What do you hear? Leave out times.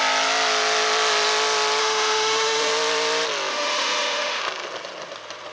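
Modified four-wheel-drive pulling truck's engine at full throttle, dragging a weight-transfer sled.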